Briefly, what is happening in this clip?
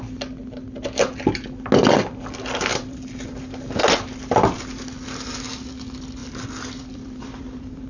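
A sealed hockey card box being handled and opened: scattered clicks and knocks of cardboard and plastic on the table.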